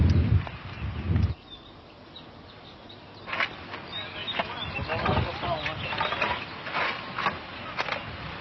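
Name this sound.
hoe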